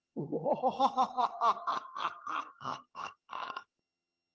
Sound effects > Human sounds and actions
Ghost horror evil laugh
Ghost Scary evil laugh Laughing ghost monster Fear
laughter, Zombie, fear, Creature, laugher, free, human, haunted, Slow, laugh, Scream, Growl, male, man, Monster, evil, Roar, voice, demonic, ghost, laughing, funny, horror, Scary